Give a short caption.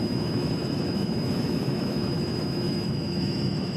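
Electric motor and propeller of a Mini Talon RC plane in steady flight, with wind rush, heard through the onboard camera's microphone: a Sunnysky 2216 1250 kV brushless motor turning an APC 9x6 propeller. It gives an even low drone with a steady high whine above it.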